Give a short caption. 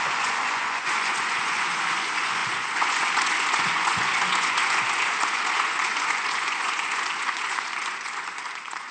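Audience applauding.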